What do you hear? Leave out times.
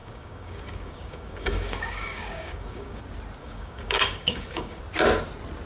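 Hand-stitching a leather wallet: sharp clicks and knocks of the work being handled in a wooden stitching clamp, with soft rasping stretches as thread is drawn through the stitch holes.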